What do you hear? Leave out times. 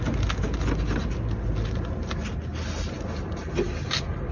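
Hand scrubbing and wiping a plastic headlight lens.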